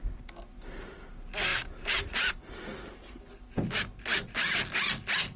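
Cordless drill driver driving a 25 mm screw through a sash cord into the side of a wooden window sash, run in short bursts: three about one and a half seconds in, then a quicker run of bursts from about three and a half seconds in.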